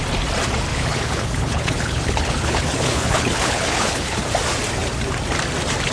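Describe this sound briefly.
Steady water noise, an even wash with many faint scattered taps like drops.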